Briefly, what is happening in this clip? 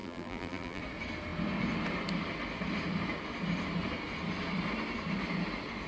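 Electric-hauled freight train of container wagons approaching and passing.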